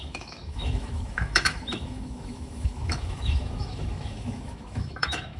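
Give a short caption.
Wheel spanner clicking and knocking on a car's wheel bolts as they are turned on the front wheel: scattered metallic clicks.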